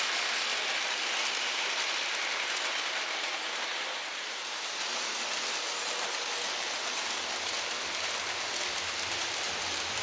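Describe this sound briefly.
Lionel O-gauge model train rolling along tinplate three-rail track.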